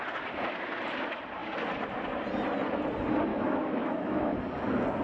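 Jet noise from a formation of Northrop NF-5 jet fighters flying past: a steady, loud rushing noise.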